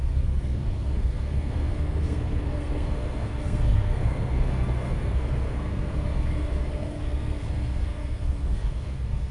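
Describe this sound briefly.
Road noise heard inside a moving car on a wet road: a steady low rumble with the hiss of tyres on water.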